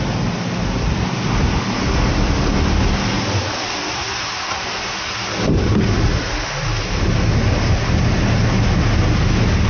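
Chery Tiggo 5X's engine idling steadily after a remote start. About six seconds in there are two sharp clicks as the driver's door is unlatched and opened.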